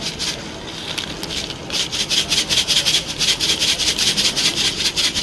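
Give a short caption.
Cumin seeds sizzling in hot oil: a few scattered pops.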